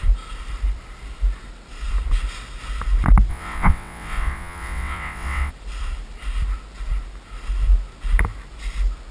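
A hiker's boots crunching and thudding in packed snow at a steady walking pace, with a few sharper knocks, the loudest two about a third of the way in and another near the end.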